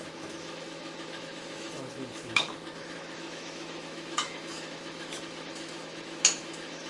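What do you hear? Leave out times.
Hammer blows on a steel pipe used as a drift to drive a V-belt pulley down onto a motor shaft: a couple of single sharp metallic strikes.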